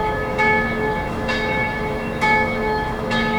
Michalská, Bratislava, Slovakia - Church Bells in Bratislava From the Top of Michaels Tower
Recording of church bells of all churches in Bratislava center city ringing at the same time. This was a special occation on the day of state funeral of Slovakia's president Michal Kováč. Recorded from the top of Michael's Tower.